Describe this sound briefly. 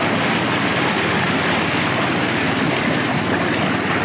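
Boat under way on a river: water rushing along the hull and wind on the microphone in a steady rush, with a faint steady low hum underneath.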